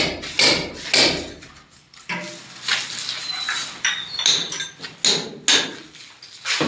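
Hammer blows ringing in a bare concrete-block room: three strikes about half a second apart, then after a short pause a few more spaced, irregular strikes.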